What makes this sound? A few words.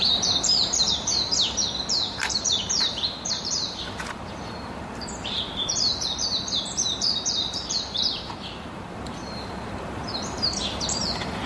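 birds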